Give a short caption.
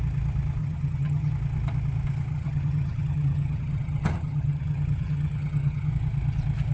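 Diesel engine of a tipper truck idling steadily with its dump bed raised.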